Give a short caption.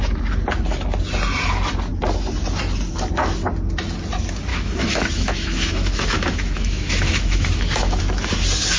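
Pages of a hardcover book being turned by hand: paper swishing and rustling in several brief sweeps, with small clicks of handling.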